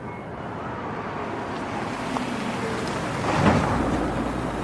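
A car drives up and pulls in at the curb: tyre and engine noise swelling to a peak about three and a half seconds in, then easing off. A short low thump comes just before the end.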